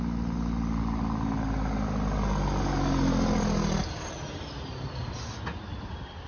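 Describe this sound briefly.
Heavy trucks' diesel engine brakes (Jake brakes) running loud as the trucks slow on approach, heard in two separate passes.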